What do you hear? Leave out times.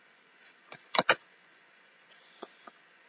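Sparse clicks from a computer's mouse and keyboard, about seven in all, some in quick pairs, over a faint steady hiss.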